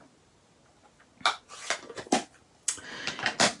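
A few short clicks and rustles of card-making supplies being handled, starting about one and a half seconds in after a silent moment.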